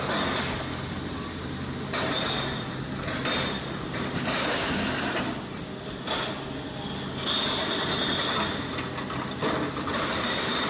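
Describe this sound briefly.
SANY crawler excavator's diesel engine running steadily under load, while its steel bucket digs into broken quarry stone with irregular clattering and scraping of rock.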